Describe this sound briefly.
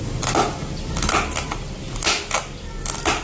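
Small kitchen knife slicing chili peppers on a plastic cutting board.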